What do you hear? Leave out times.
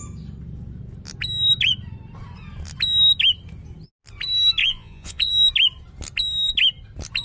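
Caged red-headed prenjak singing continuously.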